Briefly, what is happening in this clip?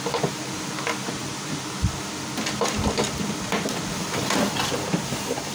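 Plastic clicks and knocks from handling an HP DeskJet 2135 inkjet printer as its cartridge access door and lid are shut.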